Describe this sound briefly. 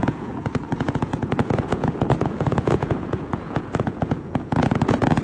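Fireworks going off in rapid succession.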